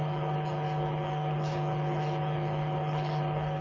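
Steady low electrical buzz, a mains-type hum with many overtones, unchanging in pitch and level. It stops abruptly at the end.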